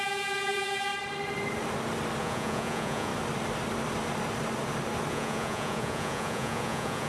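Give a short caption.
R46 subway car running on the track, heard from inside the car.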